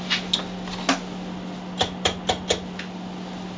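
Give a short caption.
Sharp clicks from controls being worked on a spectrum analyzer under alignment, over a steady low hum.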